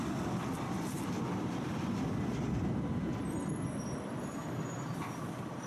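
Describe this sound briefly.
Tram running along its rails, heard from inside at an open window with rushing noise. It slows to a halt at a stop, with a few brief high squeaks as it slows.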